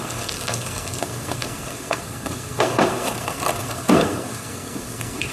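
Plastic body side molding being pried off a pickup's body: a few sharp clicks and knocks, with a pair about two and a half seconds in and a louder knock a second later.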